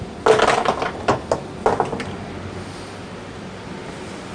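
Small base locks and pins being dropped into a polypropylene pallet box: a short clatter of hard clicks about half a second in, then a few single clicks, all over by about two seconds in.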